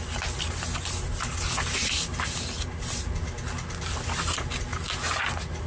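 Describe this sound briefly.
Paper handling on a handmade junk journal: soft, scattered rustles and ticks as a loose lined journal card is moved about and a page is turned and smoothed flat by hand.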